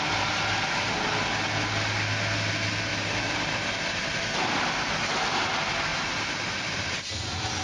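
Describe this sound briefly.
Square-tube roll forming mill running: a loud, steady machine noise from the motors and forming roll stands.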